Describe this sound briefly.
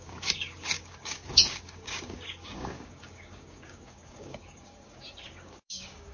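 Plastic trigger spray bottle squeezed over and over, misting water onto caged birds.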